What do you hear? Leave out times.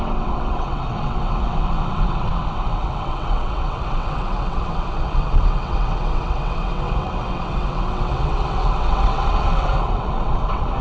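Car driving along a city avenue: steady low engine and road rumble from the moving car, with passing traffic.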